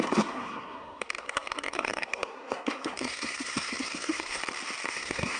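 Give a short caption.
Professional firework display heard from the launch site: a dense, rapid barrage of shells and cakes firing and bursting, with swells of hiss between the bangs.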